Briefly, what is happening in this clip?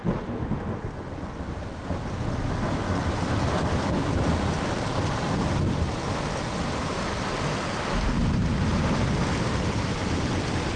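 Heavy rain falling steadily in a summer thunderstorm.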